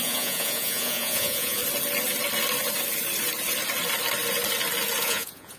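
Tap water pouring in a steady stream into a large metal cooking pot, a continuous splashing hiss with a hollow ring from the pot. It cuts off suddenly about five seconds in.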